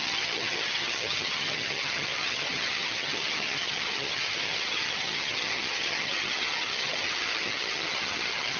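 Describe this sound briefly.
Steady rushing of water from a shallow stream running over stones, unbroken and even in level throughout.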